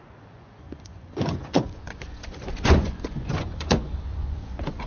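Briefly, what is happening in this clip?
Pistol shots.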